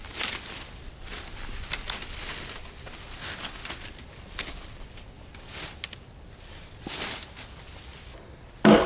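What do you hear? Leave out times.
An axe chopping wood: softer rustling and a few light knocks.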